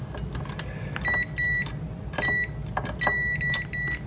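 Multimeter continuity beeper sounding in a broken run of short beeps, starting about a second in, as the probe tip makes and loses contact, with light clicks of the probe against the socket between them. The beeps mean the outlet's ground is wired through to the plug's ground pin.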